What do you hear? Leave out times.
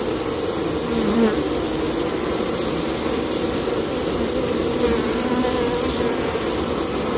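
Honey bees buzzing at an open hive: a steady colony hum.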